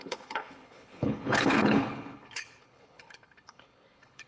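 Small metal clicks of a wrench and nuts on a turbocharger, then about a second and a half in a loud clatter lasting about a second as the turbo's compressor housing slips off and lands on the wooden bench, followed by a few faint clicks.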